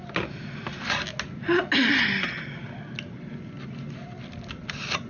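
Black plastic knife and fork cutting and scraping fried flounder in a styrofoam takeout container: scattered clicks and scrapes, with one louder squeaky scrape about one and a half seconds in.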